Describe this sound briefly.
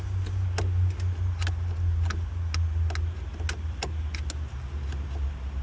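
Small 7/32 wrench clicking against a hex-head screw as it is worked out of an ABS plastic housing: scattered, irregular sharp clicks over a steady low rumble.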